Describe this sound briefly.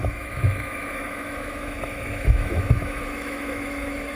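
Knocks and thuds from the camera housing being handled against the boat.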